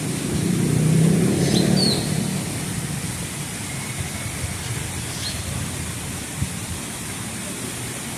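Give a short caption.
Outdoor ambience.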